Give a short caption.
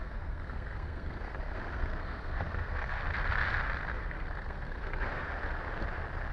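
Airflow rushing past a camera mounted on a hang glider in free flight.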